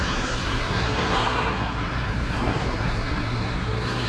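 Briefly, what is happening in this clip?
Electric RC cars' motors whining up and down in pitch as the cars speed up and slow down around the track, over a steady low hum.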